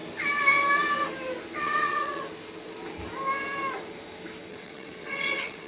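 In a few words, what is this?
cat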